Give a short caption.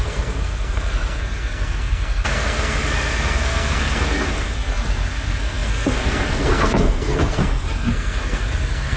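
Lifted Jeep Wrangler's engine running at low speed as it rock-crawls up a boulder-strewn trail, a steady low rumble, with several sharp knocks from tyres and chassis on rock.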